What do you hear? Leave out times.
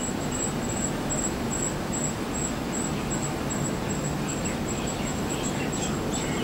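Outdoor ambience over a steady low background noise.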